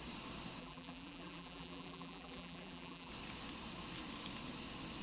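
Steady, high-pitched chorus of cicadas singing in the trees; it cuts off abruptly near the end.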